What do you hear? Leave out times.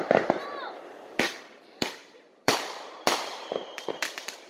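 Consumer aerial fireworks going off overhead: a series of sharp bangs and crackles.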